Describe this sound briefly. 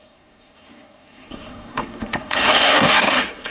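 Plywood panels knocking and clattering as a wooden box is set up and fitted together.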